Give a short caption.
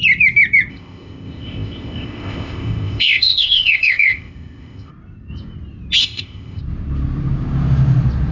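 Orange-headed thrush singing.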